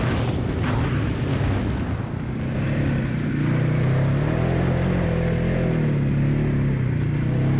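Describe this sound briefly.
Polaris Sportsman 570 ATV's single-cylinder engine running under throttle on a rough, muddy track.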